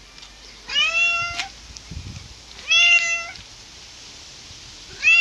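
Domestic cat meowing three times, about two seconds apart, each meow about half a second long, rising at the start and then holding level.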